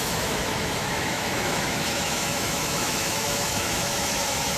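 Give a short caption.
Loud, steady machinery din of a pipe fabrication shop floor, an even roar with no distinct strokes or pauses.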